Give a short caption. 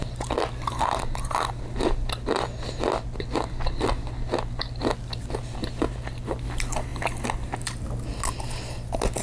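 Close-miked biting and chewing of a hard, crunchy Mexican clay pot treat.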